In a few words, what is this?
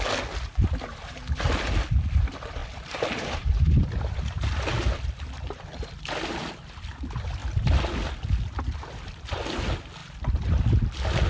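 water splashing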